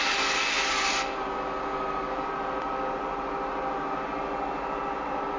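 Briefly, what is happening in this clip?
Deutz-Fahr M410 tractor's diesel engine running steadily under way, heard from the driver's seat as a steady drone with several held tones.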